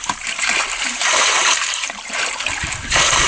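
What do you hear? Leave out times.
Hands digging and scooping through wet mud and shallow water.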